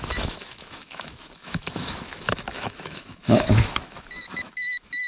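Gloved hands scrape and rustle through dry leaves, moss and soil in a dig hole, with a thump about three and a half seconds in. Near the end a Nokta pinpointer starts beeping in short, even pulses, about three a second, signalling metal close to its tip.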